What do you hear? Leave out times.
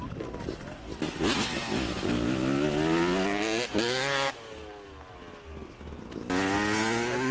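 Motocross bike engines revving hard, their pitch climbing steeply on the run-up to a jump ramp. This happens several times, each rise breaking off abruptly.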